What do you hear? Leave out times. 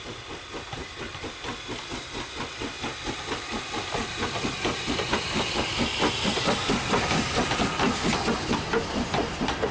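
Southern Railway S15 class two-cylinder 4-6-0 steam locomotive, newly overhauled and being run in, working away from a standing start with a regular rhythm of exhaust beats and steam hiss.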